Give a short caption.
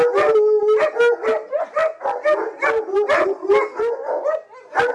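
Several husky-type dogs howling together in wavering, overlapping howls, broken by sharp barks and yips, with a few brief lulls.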